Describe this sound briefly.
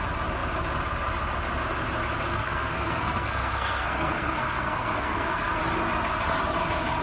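Diesel engine of a Hyundai dump truck running steadily close by as the truck moves slowly on a dirt track.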